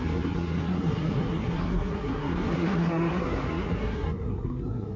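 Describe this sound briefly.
A truck engine running steadily under way, with road and wind noise.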